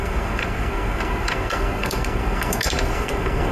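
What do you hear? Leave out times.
Irregular small metallic clicks and taps of a hand tool with a Torx bit working loose the screws that hold a PCV valve to the engine, some coming in quick clusters.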